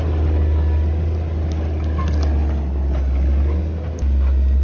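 Motor grader's diesel engine running steadily, a deep drone, with a few light clicks over it; about four seconds in the engine note suddenly gets louder and deeper.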